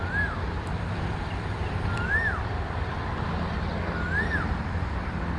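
Steady low rumble of a sport motorcycle running at low speed, with a bird calling three times, each call a short whistle that rises and then falls, about two seconds apart.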